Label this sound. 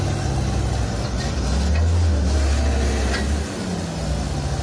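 truck engine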